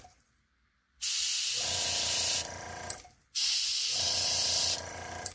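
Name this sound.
airbrush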